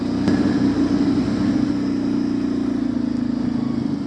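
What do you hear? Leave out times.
Engine of a fully automatic ATV running while riding up a dirt trail, its pitch shifting up and down with the throttle.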